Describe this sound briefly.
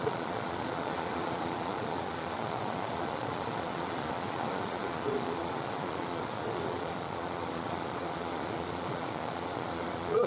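Surf breaking and washing ashore, a steady rush of sea noise.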